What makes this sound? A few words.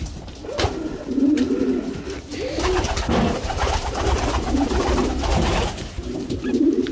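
pigeon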